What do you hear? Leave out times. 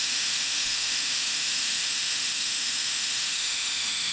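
Small handheld electric drill with a fine twist bit running at high speed as it drills into a floppy drive.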